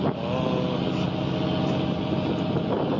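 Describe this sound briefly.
Fishing boat's engine running steadily, an even hum, with a couple of sharp clicks.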